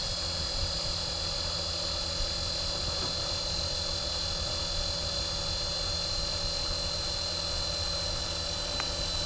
Sound effects > Objects / House appliances
AERORadio-Blue Snowball Microphone, CU Helicopter, RC, Start, Hover, Stop Nicholas Judy TDC
An RC helicopter starting, hovering and stop.